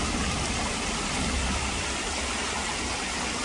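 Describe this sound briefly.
Water running down a rocky stream cascade: a steady rushing hiss, with a low rumble underneath.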